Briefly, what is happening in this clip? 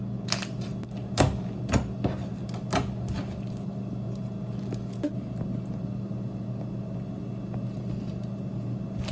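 Hands squishing and poking a slime full of foam beads, giving scattered crunchy crackles and pops in short clusters, over a steady low hum.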